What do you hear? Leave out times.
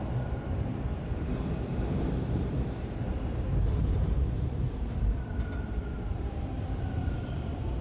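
Toronto TTC T1 subway car rumbling along the rails as it pulls into a station and brakes to a stop, heard from inside the car.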